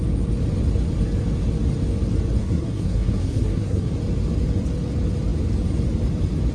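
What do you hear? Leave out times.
Airliner cabin noise heard from a passenger seat: a steady, loud low rumble of the jet engines and airflow, with a faint constant hum above it.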